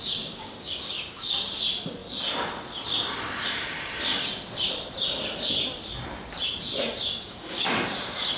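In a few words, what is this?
bird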